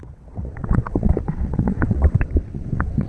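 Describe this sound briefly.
Sea water sloshing and splashing against a camera held at the surface, with sharp clicks.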